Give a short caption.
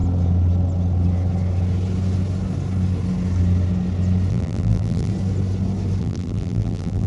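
Kubota rice combine harvester's diesel engine running steadily under load as it cuts, a low drone with a rushing hiss above it. The sound slowly gets quieter as the machine works its way off.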